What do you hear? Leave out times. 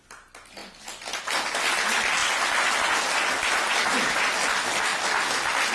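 Audience applauding.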